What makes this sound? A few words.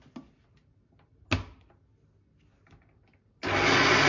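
blender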